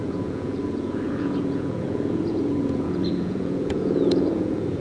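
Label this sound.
aircraft engine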